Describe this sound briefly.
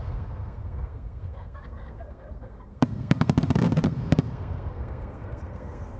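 A No. 8 senrin-dama (thousand-ring) firework shell.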